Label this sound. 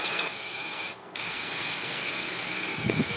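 spray can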